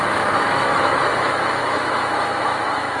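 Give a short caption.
Small motorcycle engine heard from the bike itself, with wind noise.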